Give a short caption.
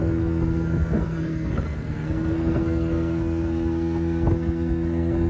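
Boat's outboard motor running steadily under way, loud and even in pitch.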